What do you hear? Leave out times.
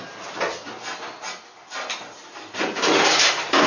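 Irregular knocks, clunks and rattles of someone climbing into and moving about in the cab of an old pickup truck, its door swung open.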